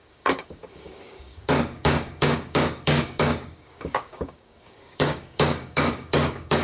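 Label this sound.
hammer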